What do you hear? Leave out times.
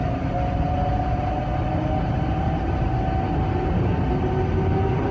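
Kintetsu 23000-series Ise-Shima Liner heard from inside the carriage as it pulls away. The traction motors' whine rises steadily in pitch as the train accelerates, over a steady rumble of wheels on rail.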